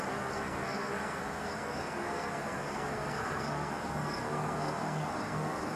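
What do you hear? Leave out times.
Boeing B-29 Superfortress FIFI's four Wright R-3350 radial engines running at high power as the bomber rolls down the runway.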